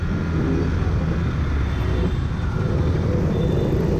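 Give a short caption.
KTM motorcycle engine running as the bike pulls away and rides in city traffic among other motorcycles.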